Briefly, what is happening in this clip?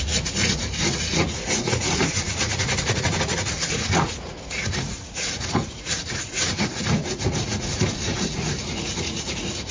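A stiff brush scrubbing solvent-softened underseal off a car's steel floor pan in repeated back-and-forth strokes, with a few short pauses.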